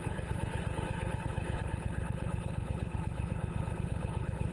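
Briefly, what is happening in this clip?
Suzuki Boulevard C90T cruiser's V-twin engine running steadily at road speed.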